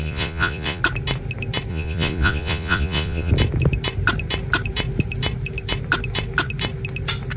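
Sugar gliders licking and lapping food from a squeeze feeder: rapid, irregular wet smacking clicks, over a faint steady hum.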